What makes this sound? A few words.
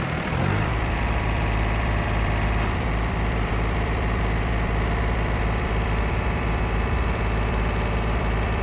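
truck engine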